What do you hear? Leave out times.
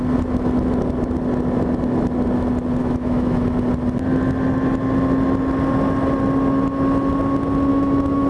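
2003 Kawasaki ZX-6R's 636 cc inline-four engine running at steady high revs at freeway speed, mixed with wind and road rush.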